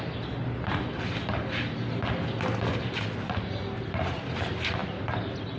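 Basketball being dribbled on a hard outdoor court: sharp bounces at an uneven pace of roughly two a second.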